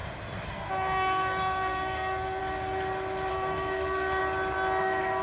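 Hitachi diesel locomotive's horn sounding one long steady blast, starting about a second in, over the low rumble of the train running away down the line.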